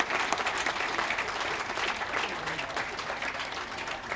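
Audience applauding, dense clapping that slowly dies down.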